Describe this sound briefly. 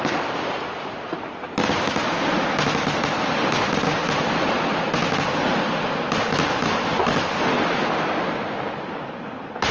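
Aerial fireworks shells bursting overhead in a rapid, irregular barrage.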